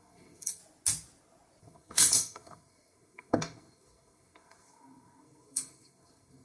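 Handling noises: a handful of sharp clicks and knocks, the loudest a short rattle of clacks about two seconds in.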